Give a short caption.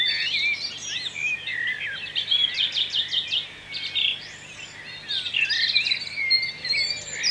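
A dense chorus of many songbirds singing and calling at once, a tangle of chirps, trills and whistles.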